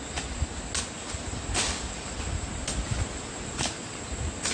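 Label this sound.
knocks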